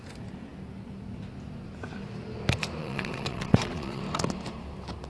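A few sharp metallic clicks and rattles from a bicycle chain and rear derailleur being handled during cleaning, the loudest a little after three and a half seconds in, over a steady low background hum.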